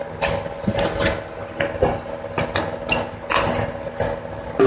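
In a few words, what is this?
camera housing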